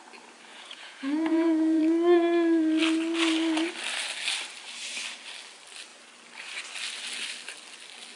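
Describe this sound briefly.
A woman humming two long closed-mouth "mmm"s of enjoyment while chewing a mouthful of hamburger.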